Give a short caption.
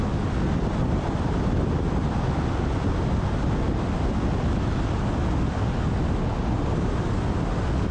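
Steady wind buffeting the microphone together with road and tyre noise from a moving car.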